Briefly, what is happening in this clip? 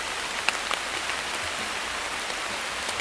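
Light rain falling on a wet hard surface: a steady, even hiss with many separate drop ticks scattered through it.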